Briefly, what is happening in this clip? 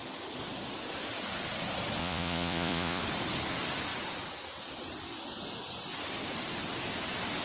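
Black Sea surf washing in against the shore.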